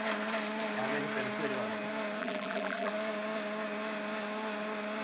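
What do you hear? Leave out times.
Electric mixer grinder (mixie) switched on at full speed, blending raw mango pulp with water and ice cubes in its steel jar.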